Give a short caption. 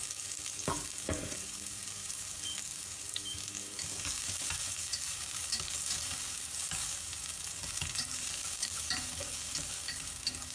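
Chopped garlic sizzling in hot cooking oil in a stainless steel pot, a steady hiss. Scattered sharp taps and knocks.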